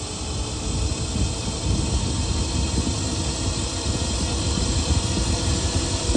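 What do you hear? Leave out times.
Road traffic passing.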